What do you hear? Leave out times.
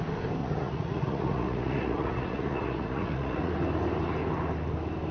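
Airplane flying overhead.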